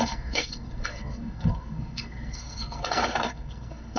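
Scattered sharp clicks and light taps of hard bath-oil coins and a plastic jar being handled on a towel, with a short scraping rustle about three seconds in.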